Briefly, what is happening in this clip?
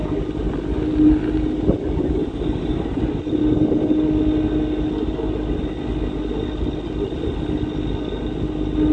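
Carter CT30 mini excavator running under load while digging a trench, engine and hydraulics working steadily, with a thin whine that comes and goes a few times.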